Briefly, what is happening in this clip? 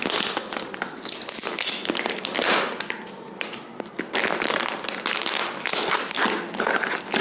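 Plastic packaging crinkling and crackling as it is handled and pulled apart, in uneven spurts.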